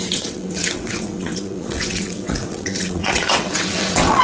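A spoon stirring potato salad in a glass bowl: soft wet squishing with a few light taps and scrapes against the glass, over a faint steady hum.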